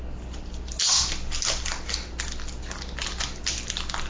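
Plastic wrapping on a trading-card pack being torn open and crinkled: one sharp tear about a second in, then a run of irregular crackles as the plastic is handled.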